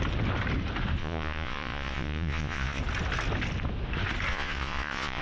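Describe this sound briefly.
Wind buffeting a helmet-mounted camera's microphone on a fast downhill mountain-bike descent, with a continuous clatter and rattle of the bike and tyres running over a rough dirt trail.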